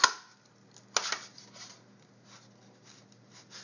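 Handheld tag punch clacking through cardstock: two sharp clacks at the start and a third about a second in, followed by soft paper rustling as the cardstock is handled in the punch.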